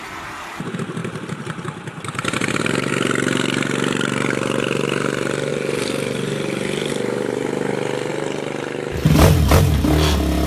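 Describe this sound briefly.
Motor scooter's engine running as it is ridden past, under road and wind noise.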